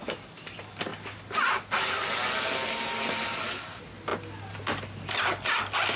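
Small cordless electric screwdriver whirring as it backs out Phillips screws from a scooter's under-seat panel, in two runs: one about two seconds in, lasting about two seconds, and another starting near the end. A few knocks and clicks of handling come between.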